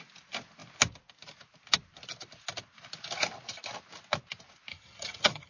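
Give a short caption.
Plastic trim removal tool prying the gear-lever gaiter surround out of a Ford Mondeo Mk4 centre console: a string of sharp plastic clicks and snaps as the retaining clips let go.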